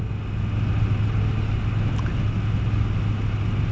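Moto Guzzi V7 Stone's air-cooled V-twin running steadily at cruising speed, heard from the rider's seat over road and wind noise.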